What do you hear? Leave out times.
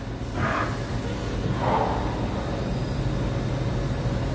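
CHIRON FZ 15K S five-axis machining center running, its spindle head moving over the trunnion table.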